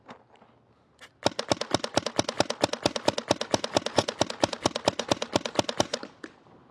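GOG eNMEy fully mechanical paintball marker fired rapidly, about eight shots a second, starting about one and a half seconds in and stopping shortly before the end.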